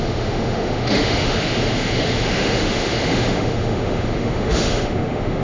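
Steady rumble inside a JR Central 373 series electric train, with a sudden hiss of compressed air about a second in that fades over a couple of seconds, and a second, shorter hiss near the end.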